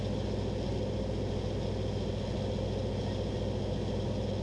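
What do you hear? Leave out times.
North American T-6 Texan's radial engine and propeller droning steadily, heard from inside the cockpit during a loop.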